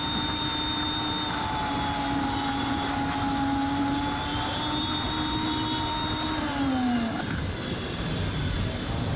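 Electric mixer-grinder blending pomegranate seeds into juice: a steady motor whine that winds down in pitch and stops about seven and a half seconds in, the blend done. Street noise carries on underneath.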